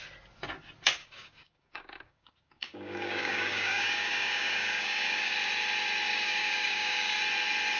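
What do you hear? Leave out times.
A benchtop drill press: a few clicks and knocks.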